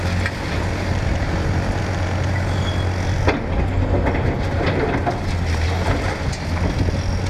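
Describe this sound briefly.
Hitachi 450LC excavator's diesel engine running steadily while its demolition attachment tears into a brick wall. Crunching brick and concrete and clattering falling debris come with scattered sharp knocks throughout.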